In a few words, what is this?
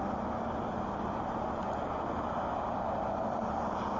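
fire truck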